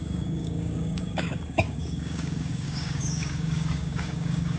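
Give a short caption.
Long beans being snapped by hand into short pieces.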